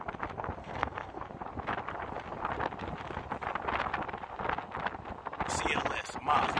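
Wind buffeting the microphone in a rough, gusting rumble, with indistinct voices mixed in that grow louder near the end.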